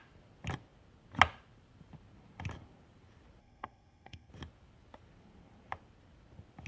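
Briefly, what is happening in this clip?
Sharp mechanical clicks from the throttle linkage on a Husqvarna 346XP chainsaw's Zama C1Q carburetor being worked by hand, engine not running.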